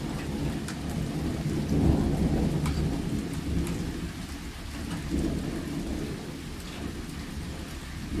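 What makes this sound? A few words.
thunder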